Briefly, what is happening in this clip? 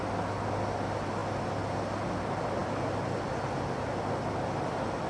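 Burning waste container: the fire's steady, unbroken roar with crackle.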